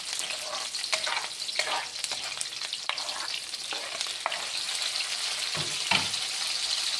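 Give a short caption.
Food sizzling in hot oil in a frying pan, with a metal spoon scraping and clicking against the pan as it is stirred. Before the sizzle there are only scattered knocks.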